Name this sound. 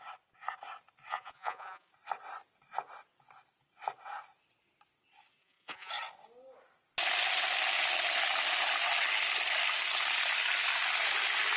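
knife chopping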